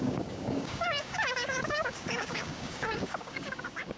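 A woman's voice making wordless, high sounds that slide up and down in pitch, densest about a second in.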